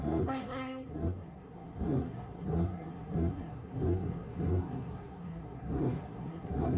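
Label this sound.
truck engine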